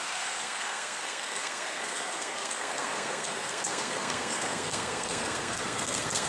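A steady, even hiss with scattered sharp high ticks, the kind of sound rain makes. The ticks grow more frequent in the second half.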